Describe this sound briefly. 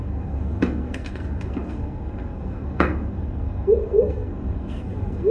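Plastic tongs clicking and tapping against a plastic tray and table top while pom-poms are picked up.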